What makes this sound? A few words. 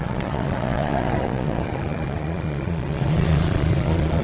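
road traffic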